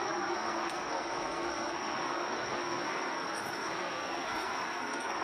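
Steady jet engine noise from a four-engine airliner: an even rush with a constant high-pitched turbine whine on top.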